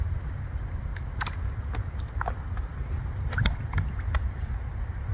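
Fish sucking and smacking at floating bread on the water surface: scattered sharp little pops and clicks, two close together about three and a half seconds in, over a steady low rumble.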